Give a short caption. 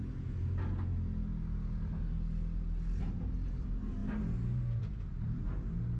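Vehicle engine heard from inside the cab: a steady low drone.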